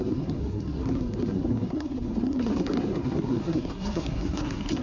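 Steady, loud rumbling ride noise from a homebuilt electric tracked snow bike moving through snow, mixed with wind on the microphone.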